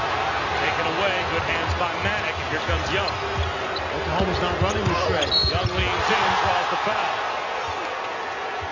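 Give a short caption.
Basketball dribbled on a hardwood court, the bounces heard over steady arena crowd noise.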